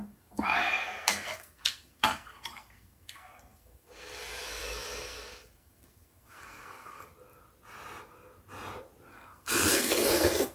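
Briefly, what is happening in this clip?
Mouth sounds of eating hot ramyeon: noodles slurped in irregular bursts, with chewing and breaths between.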